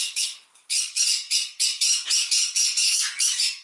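Green-cheeked conures screeching: a fast, even run of shrill calls, about five a second, that stops briefly just before the first second, then carries on.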